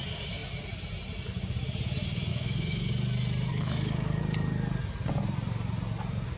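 Shrill insect chorus in a steady high drone that stops abruptly about four seconds in, over a low motor hum that swells in the middle. A few light snaps and rustles of leaves come after.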